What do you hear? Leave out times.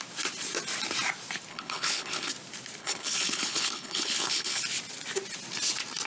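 Origami paper being folded and creased by hand: irregular crinkling and rustling with many short, sharp crackles as a flap is petal-folded and its creases pressed flat.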